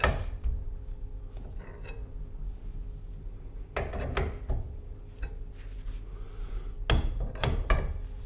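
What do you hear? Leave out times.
Steel winding bars clinking and scraping in the winding cone of a garage door torsion spring as the tensioned spring is unwound by hand.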